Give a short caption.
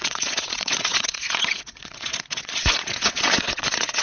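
Silver foil card-pack pouch crinkling and crackling loudly as hands work it close to the microphone and tear it open, in a dense run of irregular sharp crackles.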